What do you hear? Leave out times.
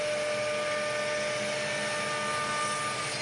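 CNC router spindle running and cutting wood: several steady whining tones over a rushing cutting noise.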